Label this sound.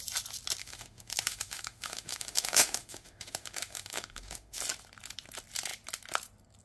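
card wrapper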